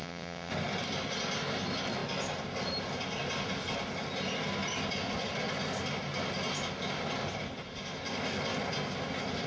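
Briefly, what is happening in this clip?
Heavy demolition machinery running steadily.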